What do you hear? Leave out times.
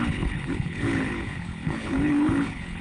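KTM motocross bike's engine revving up and falling back over and over as it is ridden round a dirt track, heard from a camera mounted on the bike.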